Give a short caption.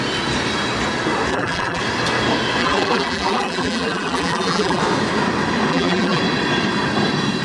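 Freight train cars, boxcars and lumber-loaded centerbeam flatcars, rolling past close by: a steady rumble of steel wheels on rail.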